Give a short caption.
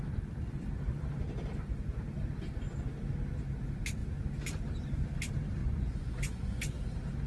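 Cabin noise of a bus's diesel engine rumbling steadily as it crawls in traffic.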